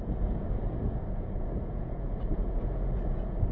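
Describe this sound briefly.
A car driving on wet pavement, heard from inside the cabin through a dashcam microphone: a steady rumble of road and tyre noise with a light hiss.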